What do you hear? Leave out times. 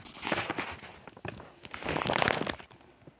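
Close rustling and crinkling handling noise from a phone's microphone as recording begins.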